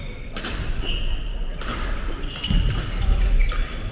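Badminton rally: rackets striking the shuttlecock with sharp cracks, about three times, amid sneakers squeaking and feet thudding on a wooden gym floor.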